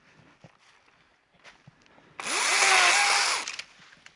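DeWalt battery-powered chainsaw triggered briefly: after a couple of seconds of faint rustling and clicks, about two and a half seconds in its motor whines up to speed with a loud chain hiss, runs for just over a second, then winds down.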